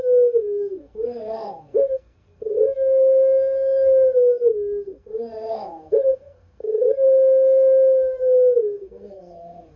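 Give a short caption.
A caged collared dove (ringneck dove) cooing.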